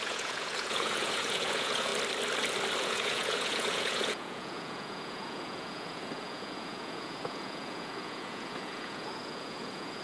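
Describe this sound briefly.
Steady rushing hiss of falling water, with a high thin insect drone in the background.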